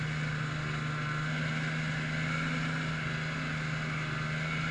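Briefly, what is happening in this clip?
A 1980 Arctic Cat Panther 440's fan-cooled two-stroke engine running at a steady cruising pitch, heard from the seat while riding. It is a constant drone throughout.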